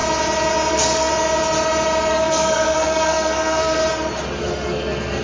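Diesel locomotive's horn sounding one long, steady blast that cuts off about four seconds in, over a low rumble.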